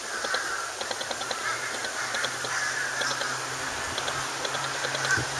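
Crows cawing faintly in the distance, with faint high ticking calls over them.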